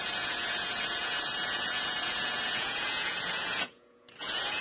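Electric drill running steadily as it bores a small pilot hole into wood for a screw. It stops just before four seconds in, then starts again about half a second later.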